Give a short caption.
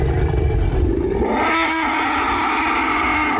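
African elephants trumpeting and screaming in agitation at a pack of African wild dogs harassing the herd. There are two long, loud bouts.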